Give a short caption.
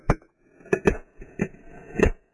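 GoPro camera hung from a running corgi's collar, knocking and rattling with each stride, in slowed-down audio.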